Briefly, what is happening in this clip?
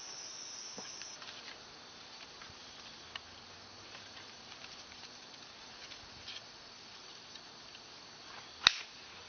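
Insects chirping steadily in a high, evenly repeating pattern.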